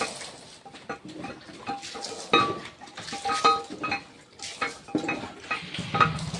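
Scattered metal clinks and knocks, each with a short ring, from steel engine parts handled on a stripped engine block. A steady low hum builds near the end.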